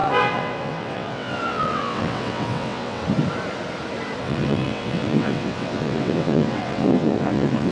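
Busy street ambience with people's voices and a short car horn toot about half a second in.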